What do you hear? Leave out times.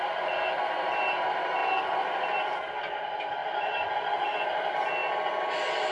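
Tamiya Scania R470 RC truck's onboard sound unit playing a simulated diesel engine running steadily.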